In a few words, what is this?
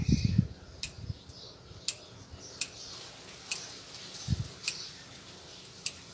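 scissors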